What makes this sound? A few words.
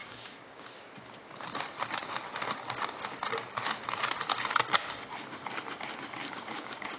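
film camera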